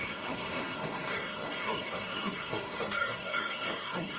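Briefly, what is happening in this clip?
Steam locomotive running under steam, heard from the cab.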